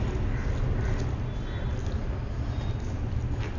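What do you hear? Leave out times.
Eating by hand: wet squishing of fingers mixing rice and kadhi on a steel plate, with scattered small sticky clicks, over a steady low hum.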